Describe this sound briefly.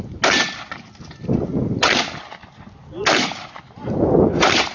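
Shotgun firing at steel targets.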